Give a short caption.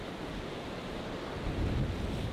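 Strong wind buffeting the microphone over the rush of choppy, breaking waves.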